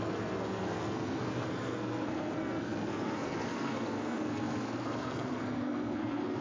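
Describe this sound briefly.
Steady drone of a field of IMCA stock car V8 engines running at low speed, circling slowly under caution.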